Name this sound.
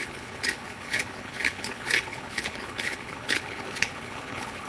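pepper grinder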